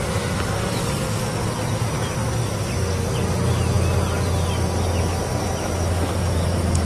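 Steady hum of a honeybee colony buzzing in an opened hive.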